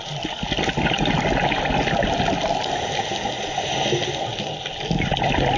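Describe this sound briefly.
Scuba regulator breathing heard underwater.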